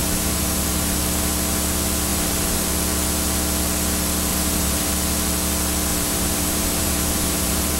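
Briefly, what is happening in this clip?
Steady electrical mains hum with a layer of hiss, unchanging throughout, with no other sound standing out.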